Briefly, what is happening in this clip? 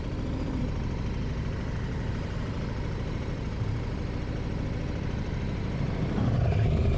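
Motorcycle engine running steadily on the move, with road noise.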